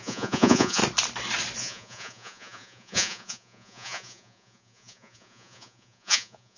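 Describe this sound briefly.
Foil Pokémon trading-card booster pack wrappers crinkling and tearing as they are opened by hand, in irregular spells of sharp crackling with short quiet gaps.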